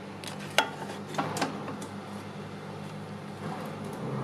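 Hand tools and small metal parts clicking and clinking as they are handled, with a sharp click about a second in and a couple more soon after, over a steady low hum.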